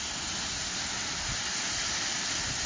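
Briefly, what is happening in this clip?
Steady rushing of a waterfall in spate, its flow swollen and muddy after a night of heavy rain.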